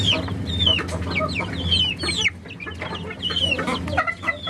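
Backyard desi chickens calling: many short, high, falling peeps and clucks, one after another.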